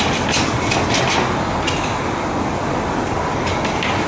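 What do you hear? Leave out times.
Palette knife scraping and tapping as acrylic paint is worked onto paper.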